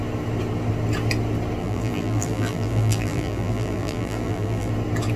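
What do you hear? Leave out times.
Someone eating fried lobster: soft chewing and mouth sounds with scattered sharp little clicks and taps of handling the food.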